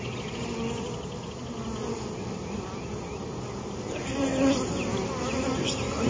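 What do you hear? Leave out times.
Honey bees buzzing steadily around an open hive whose frames are being lifted out.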